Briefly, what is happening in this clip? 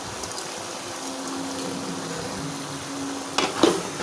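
Country chicken pieces sizzling in oil in an aluminium kadai, a steady hiss.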